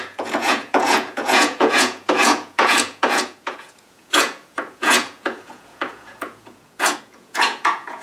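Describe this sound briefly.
A stiff hand scraper is pushed in quick repeated strokes over the old wood at the top of a cabinet, scraping the surface clean. A few sharp cracks come first, as old nails are levered out of the wood with end nippers.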